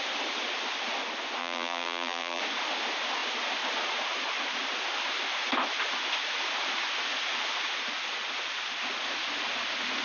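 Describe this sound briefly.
Steady hiss of rain.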